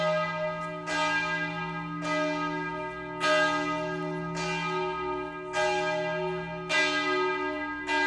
Ciril-Metodov Trg, Ljubljana, Slowenien - bells of St. Nikolaja cathedral
bells of St.Nicholas cathedral at noon, in the narrow streets around the church
(Sony PCM D50, DPA4060)
6 November 2012, 12:00